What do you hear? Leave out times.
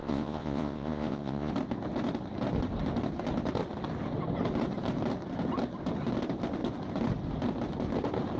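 Fireworks display: a continuous run of aerial shell bursts and crackling reports.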